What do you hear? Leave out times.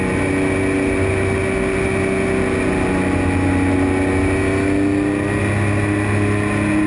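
Pusher engine and propeller of a Polaris flying inflatable boat in flight, running loud and steady.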